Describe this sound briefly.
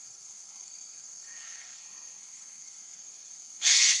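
Steady high-pitched drone of insects in tropical forest.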